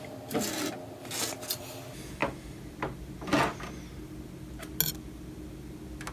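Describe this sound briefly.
Scattered light clicks, taps and brief rubbing of hard 3D-printed PLA plastic parts and a thin push rod being handled and fitted together, over a faint steady hum.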